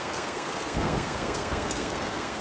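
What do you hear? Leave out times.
Steady rain hissing on hard surfaces, with several sudden low rumbles rising over it.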